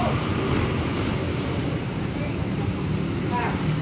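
Steady street traffic noise with motorbikes and scooters passing, played back through a Zoom screen share, with faint snatches of voices.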